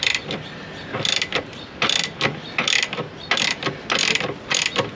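Socket ratchet clicking in repeated short bursts as the handle is swung back and forth, a little under two strokes a second, backing a PCV valve out of the engine block.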